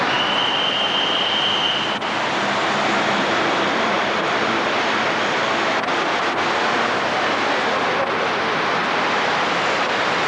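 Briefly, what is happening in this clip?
Steady road and engine noise heard inside a moving car.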